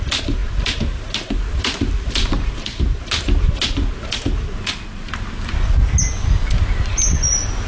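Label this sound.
jump rope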